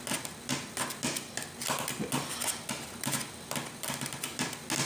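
Irregular sharp clicks and taps, a few a second, of a kitchen knife's tip working small screws out of a laptop's screen assembly, with one louder click about a second before the end.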